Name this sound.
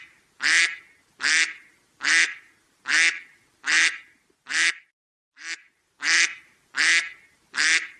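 duck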